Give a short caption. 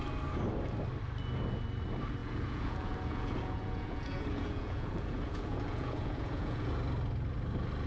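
Yamaha motorcycle engine running steadily under way, with a constant low engine note over broad road and air noise.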